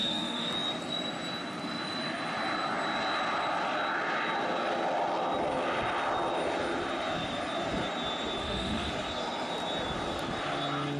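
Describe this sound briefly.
Air Tractor AT-802's turboprop engine running as the plane taxis.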